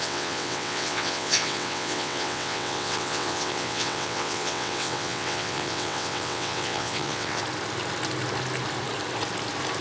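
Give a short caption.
Steady sizzling hiss of a pot of chicken, potato and tomato gravy cooking on the stove.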